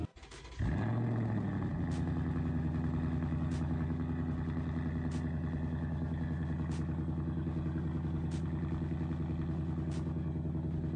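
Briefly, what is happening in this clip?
Ford Mustang GT's 5.0 V8, run through an H-pipe with no mufflers, cold-starting with a loud flare and settling into a steady, loud idle.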